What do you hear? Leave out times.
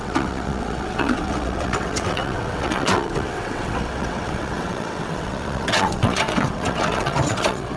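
Caterpillar crawler excavator's diesel engine running steadily, with frequent sharp clanks and knocks from the machine's tracks and bucket as it works and moves.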